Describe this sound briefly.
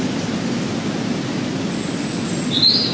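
Wild birds giving short, scattered calls in several bursts.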